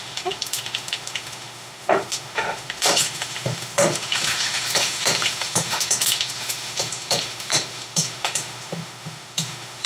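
Tempering spices (chana dal, urad dal, mustard seeds, cumin seeds and green chillies) frying in hot oil in a steel pan: a steady sizzle with frequent sharp pops and crackles as the seeds splutter, the pops coming thicker from about one and a half seconds in.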